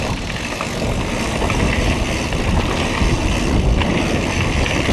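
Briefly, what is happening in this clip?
Diamondback Atroz 3 mountain bike rolling fast down a dirt singletrack: steady tyre noise on dirt and gravel with frequent small rattles and knocks from the bike over bumps.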